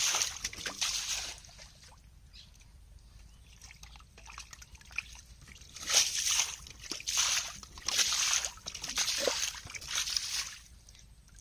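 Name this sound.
water splashing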